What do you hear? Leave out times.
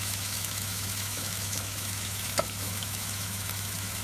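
Sliced meat frying in hot oil in a nonstick pot: a steady sizzle.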